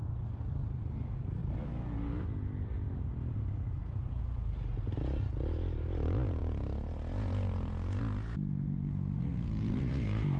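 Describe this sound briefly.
Motocross bikes running and revving, the engine note rising and falling, in several short clips cut together.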